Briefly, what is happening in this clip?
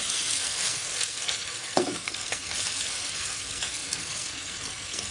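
Bean sprouts sizzling and hissing in a hot wok over high heat as chopsticks stir and toss them, with a few light clicks.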